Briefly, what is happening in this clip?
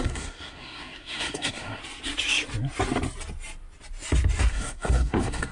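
Plywood lid handled and fitted onto a wooden battery box: a series of irregular wooden knocks with wood scraping against wood between them.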